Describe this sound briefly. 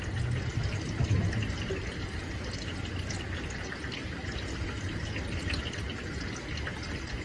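Steady rain falling.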